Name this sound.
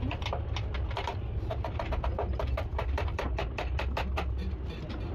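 knocking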